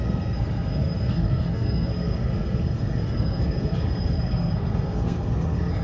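Helicopter cabin noise in flight: a loud, steady rumble of engine and rotor, with a thin, steady high whine on top.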